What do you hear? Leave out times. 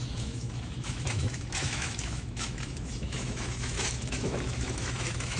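Supermarket background sound: a steady low hum with frequent short rustles and clicks over it.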